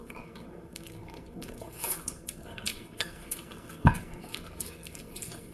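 Close-miked eating-show sounds: scattered small clicks and taps of cutlery and plates, with a louder knock about three and a half seconds in.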